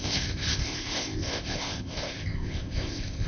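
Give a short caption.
Hands rubbing and smoothing wet mud over a foil-wrapped parcel.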